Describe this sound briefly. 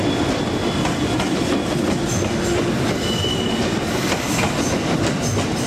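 A JR Kyushu 787 series electric train, the '36ぷらす3' set, rolling past at low speed. Its wheels clatter over rail joints and points in a steady running noise. Brief high wheel squeals come here and there.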